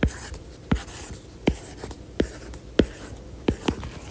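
Stylus tapping and sliding on a tablet's glass screen while handwriting words: sharp ticks about every 0.7 seconds as each stroke lands, with faint scratching between them.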